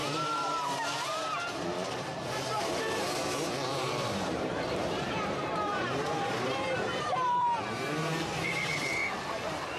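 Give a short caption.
Several motoball motorcycles running and revving around the pitch, their engine notes rising and falling and overlapping, mixed with the talk of a nearby crowd.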